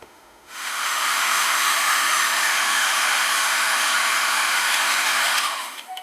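Hair dryer switched on about half a second in, blowing with a steady hiss for about five seconds, then switched off and dying away.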